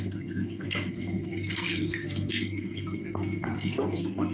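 Hand and wooden spoon working damp, hot steamed couscous on a ceramic plate: scattered light taps, scrapes and wet drips as the grains are broken up and moistened, over a steady low hum.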